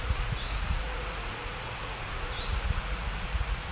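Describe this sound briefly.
Forest ambience.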